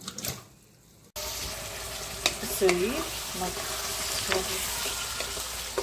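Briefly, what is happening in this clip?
Water running and being poured into a steel wok of simmering curry.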